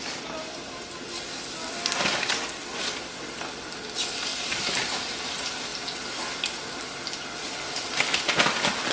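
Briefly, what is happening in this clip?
Breaded broccoli florets deep-frying in hot oil in a saucepan: a steady sizzle full of crackles.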